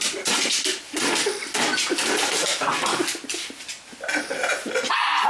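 A plastic box clattering and knocking irregularly on a wooden floor as a Norfolk Terrier pushes and bites at it, with a short, louder vocal sound near the end.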